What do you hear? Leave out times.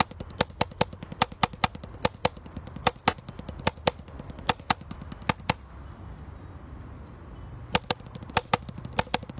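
Drumsticks striking a drum practice pad in steady alternating single strokes, a fast even stream of sharp taps.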